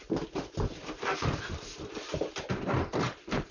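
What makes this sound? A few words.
TV mount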